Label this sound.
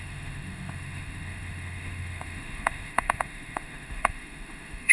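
outboard motor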